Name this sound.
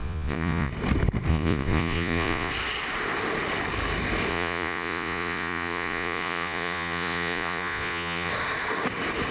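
wind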